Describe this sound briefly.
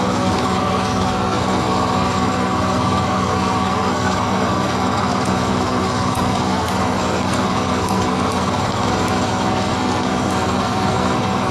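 CNC-retrofitted Bridgeport milling machine making an end-mill cut in a metal plate: a steady machine hum with several constant tones over the noise of the cut. A few faint ticks come in the later part.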